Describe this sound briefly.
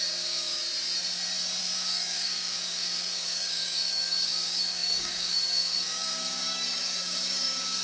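KY202 toy coaxial helicopter's electric motors and counter-rotating rotors whining steadily in a hover.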